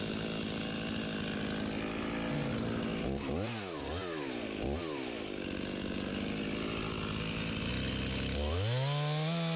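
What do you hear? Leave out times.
Stihl MS311 two-stroke chainsaw cutting through an elm trunk in three long stretches, with the engine revving up and down between the cuts.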